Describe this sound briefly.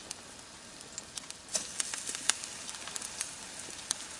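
Hot oil sizzling in a frying pan, a steady hiss with many small sharp pops and spits.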